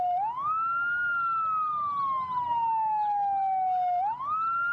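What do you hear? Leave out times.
Fire engine sirens sounding together.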